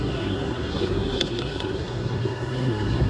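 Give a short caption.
City street traffic with vehicle horns honking.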